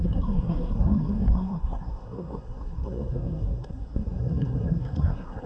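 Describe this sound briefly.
Muffled underwater water noise: an uneven low rumble of water moving around the diver.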